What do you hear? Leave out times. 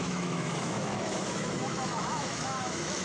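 A pack of stock cars racing on an asphalt oval, their engines running together in a loud, continuous drone.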